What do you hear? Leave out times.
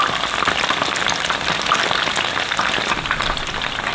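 Coated chicken wings deep-frying in hot oil in a pot: a steady sizzling crackle thick with tiny pops.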